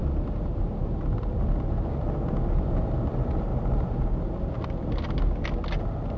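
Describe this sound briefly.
Car engine and road noise heard from inside the cabin while driving, with a few sharp clicks or rattles.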